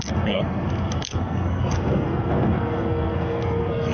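A few sharp clicks as a fingernail works at the tab of an aluminium beer can, over a low background rumble, with a faint steady hum coming in about halfway through.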